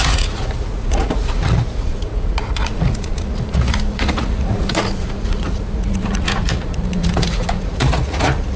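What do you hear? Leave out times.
Knocks, clicks and scrapes of a Toshiba Satellite A665 laptop's plastic case as it is handled and turned over on a desk, with a screwdriver pushed up through a hole in its underside to pop the keyboard loose.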